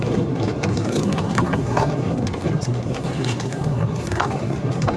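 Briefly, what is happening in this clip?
Small boat engine running steadily, with water noise and a few short clicks as the gill net is hauled in.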